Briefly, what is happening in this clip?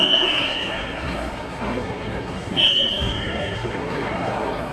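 Referee's whistle blown in short blasts.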